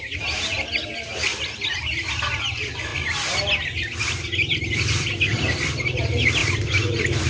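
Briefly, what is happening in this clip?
A flock of young chicks peeping continuously, a dense high chirping from many birds at once.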